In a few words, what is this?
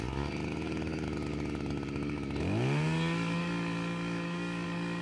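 brush cutter engine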